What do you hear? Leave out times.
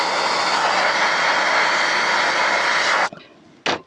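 Handheld Rothenberger Superfire gas blowtorch burning with a steady hiss as it heats the bearing housing of an aluminium motorcycle crankcase half.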